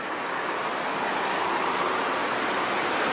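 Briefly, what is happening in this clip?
Street traffic.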